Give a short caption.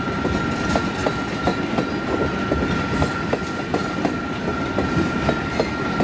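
Freight train of tank cars and covered hoppers rolling past, the wheels clicking over the rail joints at a regular beat. A steady high-pitched ring runs through the rumble.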